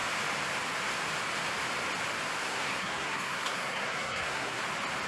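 Hard rain falling, a steady hiss of noise.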